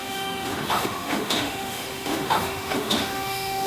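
Vertical form-fill-seal bagging machine running at 40 bags a minute: a steady whine from its drives, with a pair of sharp clacks repeating about every second and a half, one cycle per bag.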